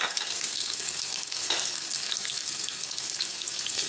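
Sliced onions frying in hot oil in a metal pot, crackling and sizzling steadily. A spatula stirs them, with a few louder scrapes against the pot.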